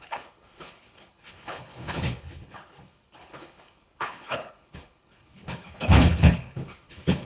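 Kitchen handling sounds: plastic food containers knocked and set down and a fridge door opened and shut, in scattered short knocks. The loudest is a heavy thump about five and a half seconds in.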